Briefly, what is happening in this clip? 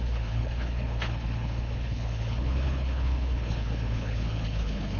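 The diesel engines of a Bobcat 442 compact excavator and a Bobcat 743 skid steer running steadily while backfilling soil, a continuous low drone.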